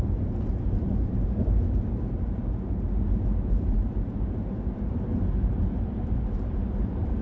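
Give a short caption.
Road noise inside a moving car as picked up by a dashcam: a steady low rumble of engine and tyres.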